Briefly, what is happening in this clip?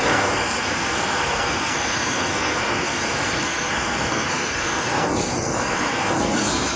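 Oxy-fuel brazing torch flame hissing steadily on a copper refrigerant line joint, its tone sweeping down and back up a few times as the flame is moved over the joint.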